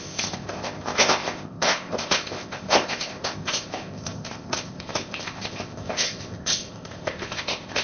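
Plastic food packaging crinkling and crackling as gloved hands handle it, in quick irregular bursts, several a second, with a few louder crackles.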